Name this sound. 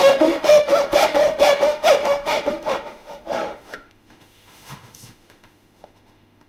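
hand saw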